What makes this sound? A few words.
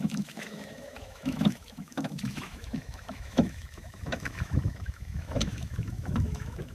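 rowing oars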